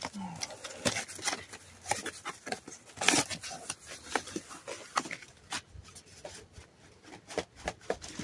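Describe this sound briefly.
Rustling and handling noise as a new Guidesman Twin Lakes backpacking tent is unpacked from its nylon carry bag and cardboard box: scattered soft clicks and crinkles.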